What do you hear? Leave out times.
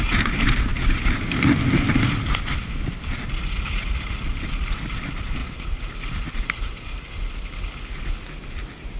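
Skiing or snowboarding down packed snow, heard as a rushing hiss of the edges sliding over the groomed surface that swells and fades several times, over a low rumble of wind on the microphone.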